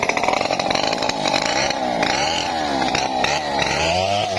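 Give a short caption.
Two-stroke Stihl chainsaw running and cutting through a log, its engine revving up and down over and over.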